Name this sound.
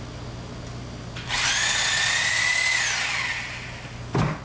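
electric motor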